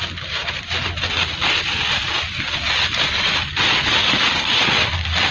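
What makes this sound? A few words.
plastic bag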